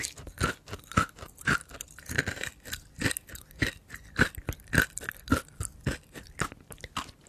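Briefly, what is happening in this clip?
Close-miked chewing of kohakutou, Japanese crystal jelly candy.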